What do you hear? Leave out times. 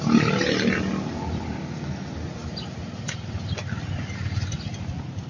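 Road traffic passing on a multi-lane highway: vehicle engines running.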